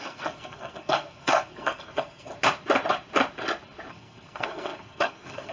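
Scissors working at plastic zip ties that hold a toy figure in its packaging: a run of irregular sharp clicks and snips.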